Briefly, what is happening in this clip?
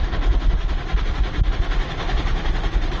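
Union Pacific 844, a 4-8-4 steam locomotive, working upgrade, its exhaust beating in a rapid, even stream of chuffs heard from a car pacing alongside.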